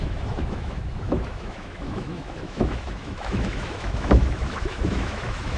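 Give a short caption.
Kayak moving across open water, with wind rumbling on the microphone.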